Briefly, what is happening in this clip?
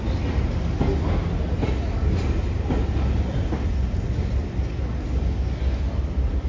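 A diesel-hauled passenger train of BR Mark 1 coaches rolls along the platform, with the locomotive's engine running steadily under the rumble of the coaches.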